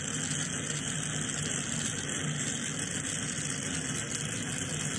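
Lampworking torch flame burning with a steady hiss, over a low steady hum.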